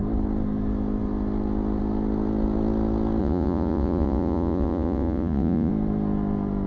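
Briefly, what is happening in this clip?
Ducati Hypermotard 939's 937 cc L-twin engine under way, heard from on the bike: its pitch steps and slides with the throttle and several gear changes.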